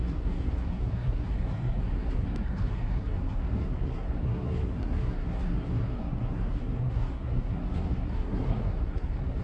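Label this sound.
train horn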